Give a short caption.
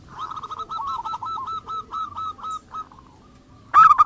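Zebra dove (perkutut) cooing in bouts of rapid staccato notes.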